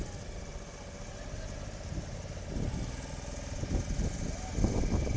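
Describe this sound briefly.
Small motorboat's engine running steadily on open water.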